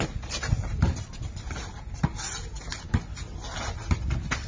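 Basketball bouncing on a concrete court as a player dribbles, a handful of separate thuds spaced about a second apart, the loudest about a second in, with shoes scuffing on the court between them.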